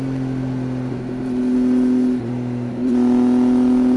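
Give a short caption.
Triumph Tiger 800 XRx's inline three-cylinder engine running through a LEXTEK RP1 slip-on exhaust with its baffle removed, cruising at highway speed. The exhaust note is steady and slightly loud; its pitch creeps up slowly, drops back sharply several times, and there are a few quieter stretches.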